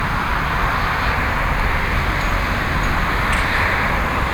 Taitung Forest Park, Taiwan - Environmental sounds
Traffic Sound, Environmental sounds, Binaural recordings, Zoom H4n+ Soundman OKM II ( SoundMap20140117- 9)